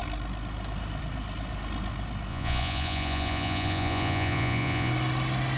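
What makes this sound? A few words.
combine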